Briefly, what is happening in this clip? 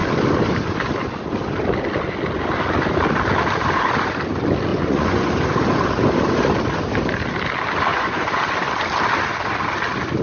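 Wind rushing over the microphone and skis hissing over groomed snow during a downhill ski run.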